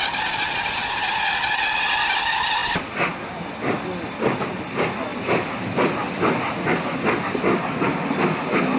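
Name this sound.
steam locomotive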